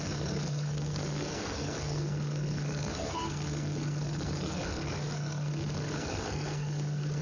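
Automatic spray painting line for long wood boards running: a steady hiss of spraying and machine noise, with a low hum that breaks off briefly about every second and a half.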